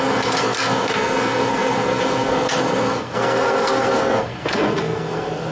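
Epson WorkForce Pro WF-4820 all-in-one scanning a page fed through its automatic document feeder: a steady motor hum with several light clicks in the first second, the hum changing pitch about three seconds in and again after a sharper click near the end.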